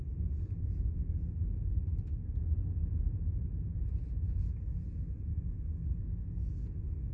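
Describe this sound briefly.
Steady low road and engine rumble inside a moving car's cabin.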